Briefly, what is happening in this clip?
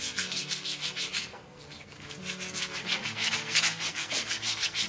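Sandpaper rubbed by hand over a carriage wheel's hard rubber tire, in rapid back-and-forth strokes.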